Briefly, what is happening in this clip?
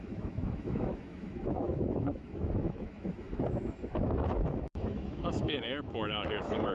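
Steady low drone of ship's diesel machinery under wind noise.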